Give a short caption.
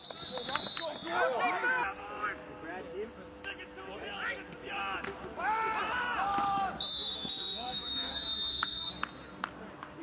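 Referee's whistle blowing: two short steady high blasts.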